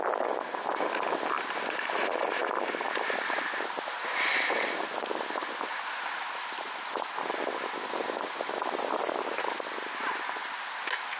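A football struck in a punting drill: one sharp smack near the end, over faint outdoor background with a few soft knocks.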